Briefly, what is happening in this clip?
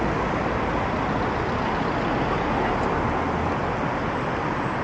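Road traffic: cars driving past on a city street.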